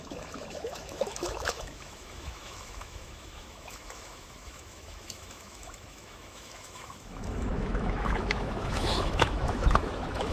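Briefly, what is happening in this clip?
Small waves lapping and trickling among oyster-covered rocks at the water's edge. The sound grows louder.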